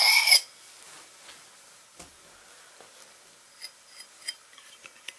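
Lansky puck stone grinding the edge of a Cold Steel kukri in small circles, the steel blade ringing, stopping abruptly about half a second in. Then a few faint clicks and taps as the blade and stone are handled.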